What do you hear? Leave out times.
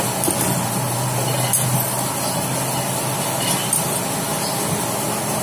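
Soaked chana dal being tipped from a bowl into a stainless-steel mixer-grinder jar, and a steel spoon scraping and clinking against the jar and bowl.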